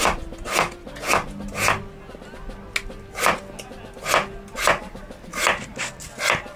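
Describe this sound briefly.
Large kitchen knife slicing peeled raw potatoes into thin rounds on a wooden cutting board.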